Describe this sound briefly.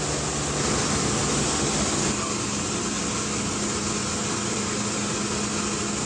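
Dornier Do 27's geared Lycoming flat-six engine and propeller droning steadily, heard from inside the cockpit while the plane descends on approach to land.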